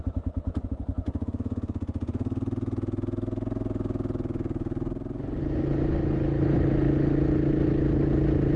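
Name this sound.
motorcycle engine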